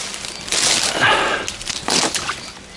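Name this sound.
reeds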